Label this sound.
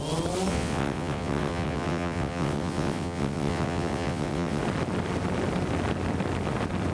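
drone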